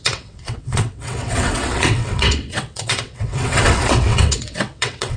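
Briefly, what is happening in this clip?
Snap-off utility knife drawn again and again along a ruler, slicing through a stack of folded paper pages on a cutting mat: a run of short, scratchy cutting strokes.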